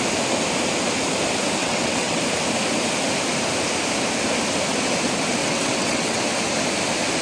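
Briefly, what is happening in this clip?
Rocky mountain creek rushing over boulders and small cascades, a steady loud rush of water.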